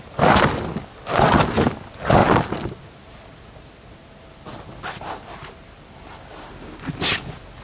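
A blanket being shaken out: three loud flaps about a second apart, then softer rustling of the cloth and one more flap near the end.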